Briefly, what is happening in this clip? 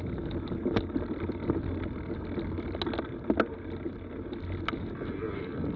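Mountain bike rolling fast down a leaf-covered dirt trail: wind buffeting the camera's microphone over tyre noise, with frequent clicks and rattles as the bike runs over bumps.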